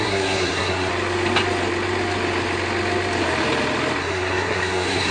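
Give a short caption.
John Deere 6600 forestry tractor's diesel engine running steadily while its hydraulic loader crane works, with a steady whine over the engine hum.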